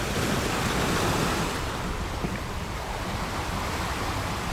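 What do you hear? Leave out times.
Ocean surf.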